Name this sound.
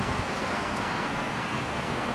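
traffic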